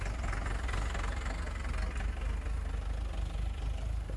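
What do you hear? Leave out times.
Off-road vehicle's engine running and revving under load, its pitch stepping up and down.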